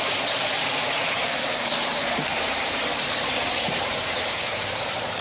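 Steady rushing noise like running water, with a few faint clicks; it eases slightly near the end.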